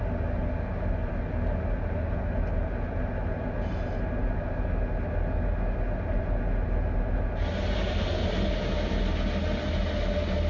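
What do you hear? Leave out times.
Foley Belsaw circular sawmill with a 52-inch blade, driven by a Ford 4000 diesel tractor running steadily.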